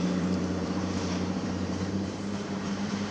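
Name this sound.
excavator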